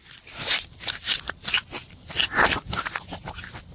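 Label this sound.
slime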